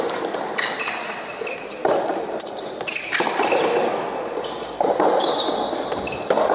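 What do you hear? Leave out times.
Soft tennis rally.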